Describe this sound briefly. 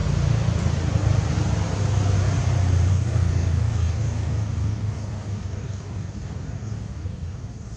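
A motor vehicle's engine running steadily nearby.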